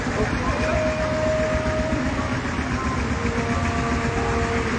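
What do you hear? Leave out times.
Traffic in a standstill jam: a continuous low rumble of idling truck and bus engines.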